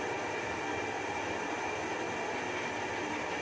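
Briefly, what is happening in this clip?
Gas stove burner running under a wok of boiling water: a steady rushing noise with the bubbling of the pot, unchanging throughout.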